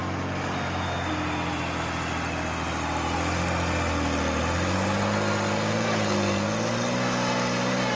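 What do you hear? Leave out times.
Chaseside 1750 wheel loader's diesel engine running at a steady pace.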